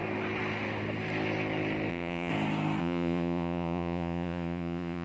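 A motor vehicle's engine running close by at a steady pitch, growing louder to a peak a little past the middle and then fading slightly.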